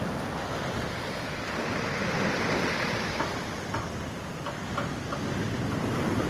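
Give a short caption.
Atlantic surf breaking on rocks and washing up a sandy beach, swelling and ebbing with each wave.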